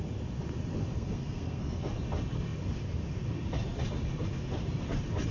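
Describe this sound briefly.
Passenger express train running along the track: a steady rumble with irregular clacks of the wheels over rail joints.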